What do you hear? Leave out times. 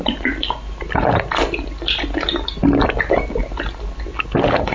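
Close-miked wet mouth sounds of eating: slurping a jelly drink, squishy chewing and swallowing, with irregular sharp lip and tongue clicks.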